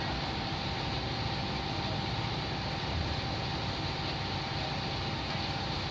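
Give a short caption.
A race car's engine idling steadily, heard from inside the cockpit, with a constant thin whine over it.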